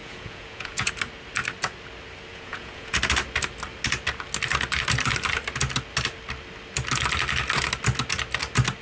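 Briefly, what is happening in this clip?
Typing on a retro mechanical keyboard with round, typewriter-style keycaps.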